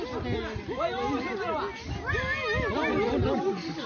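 Many people's voices overlapping: a crowd chattering.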